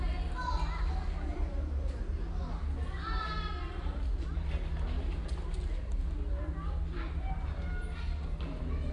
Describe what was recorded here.
soundmap: refrath/ nrw, schulhof, morgens, kinder auf fahrrädern, schritte, gespräche, project: social ambiences/ listen to the people - in & outdoor nearfield recordings